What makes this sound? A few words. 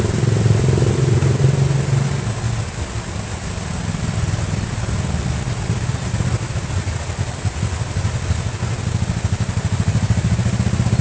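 engine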